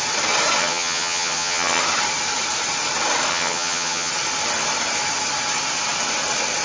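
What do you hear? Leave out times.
Sawmill machinery running with a steady mechanical drone and hiss.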